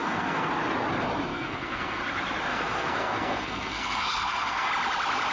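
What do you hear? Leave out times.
UK police car sirens sounding as marked police cars drive through traffic.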